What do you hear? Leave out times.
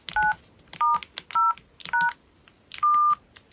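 Samsung SGH-T410 flip phone's keypad beeps as its keys are pressed over and over to scroll through menus. Most are short beeps at one pitch, some held a little longer.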